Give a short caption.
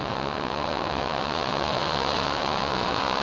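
Busy city street traffic: city buses and a car passing close by, a loud, steady rush of engine and tyre noise.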